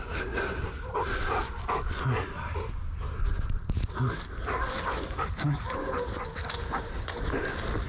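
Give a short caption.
A Bernese mountain dog panting.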